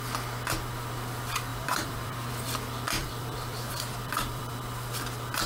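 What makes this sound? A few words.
trading cards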